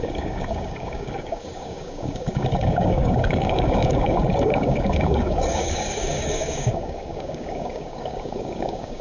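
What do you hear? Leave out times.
A scuba diver breathing through a regulator, recorded underwater.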